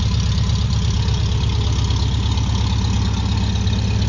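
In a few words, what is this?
car engine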